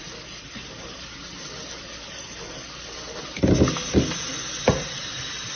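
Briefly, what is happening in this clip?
Kitchen faucet running steadily onto riced cauliflower in a metal mesh strainer set in a stainless-steel sink.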